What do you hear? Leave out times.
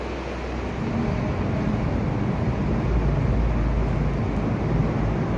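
Street traffic.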